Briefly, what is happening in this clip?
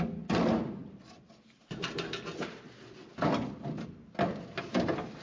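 Sprayer's engine underside cover being worked loose and pulled away by hand: a run of scraping and rattling noises broken by several louder knocks.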